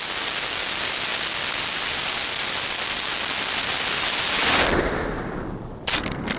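Loud, steady rush of rocket motor and airstream noise on a model rocket's onboard camera during its climb, swelling and then falling away about four and a half seconds in. Gusty wind buffeting follows, with a few sharp bangs and knocks near the end as the dual-deploy recovery system fires.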